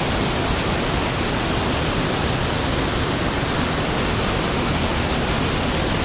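Steady, loud rush of white water churning out of a spillway close by.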